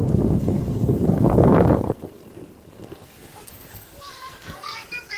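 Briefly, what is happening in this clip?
Wind buffeting the microphone of a camera carried on a moving bicycle.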